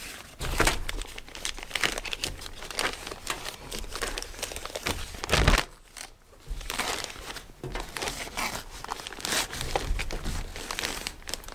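Thin plastic bag crinkling and rustling as a pair of welding gloves is stuffed back into it by hand, with the loudest rustle about five seconds in and a short lull just after.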